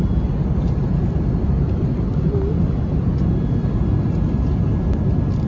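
Steady low rumble of an airliner cabin in flight, the drone of engines and airflow, with a few faint clicks over it.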